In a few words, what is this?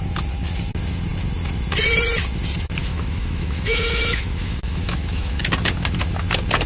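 electric screwdriver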